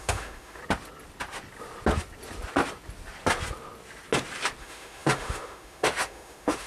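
Footsteps walking on a sandy rock path, a sharp crunching step about every two-thirds of a second.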